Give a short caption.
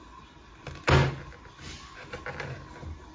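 Child's knife chopping down onto a cutting board: a few separate sharp knocks.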